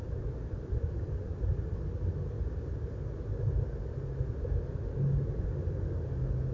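Steady low outdoor rumble with no distinct events: constant background noise, heaviest in the bass, picked up by the microphone of an outdoor feeder camera.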